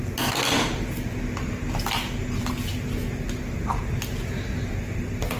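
Small clear plastic bead containers and a bag of diamond-painting drills being handled: a short rustle about half a second in, then scattered light plastic clicks and taps. A faint steady hum from a room air conditioner runs underneath.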